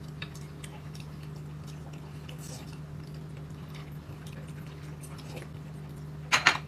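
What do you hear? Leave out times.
Tableware clinking during a meal.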